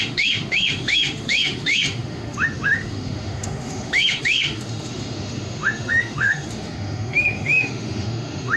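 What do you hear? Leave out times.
Indian ringneck parakeets calling: short, sharp, upward-sweeping chirps in quick runs of three to six.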